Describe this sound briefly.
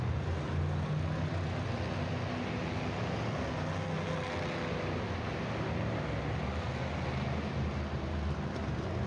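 Full-size monster truck engines running loudly, revving up and down now and then.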